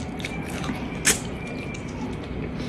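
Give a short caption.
Close-miked eating sounds: chewing of braised pork ribs and rice, with frequent short wet clicks.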